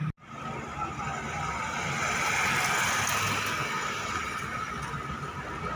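Street traffic noise that cuts out for an instant near the start, then swells as a vehicle passes about two and a half seconds in and eases off again.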